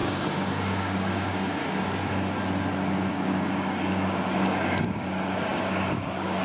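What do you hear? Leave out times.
Iarnród Éireann 22000 Class diesel railcar pulling away, its engines droning steadily over wheel-on-rail running noise.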